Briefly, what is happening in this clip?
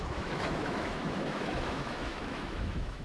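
Wind buffeting the microphone over the rush of the sea around a sailing yacht underway.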